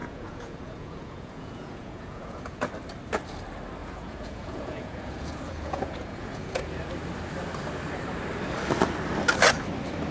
N Moore St, New York, NY, USA - Tribeca Skatepark, Pier25
Tribeca Skatepark, Hudson River Park Pier 25
21 June 2019, ~15:00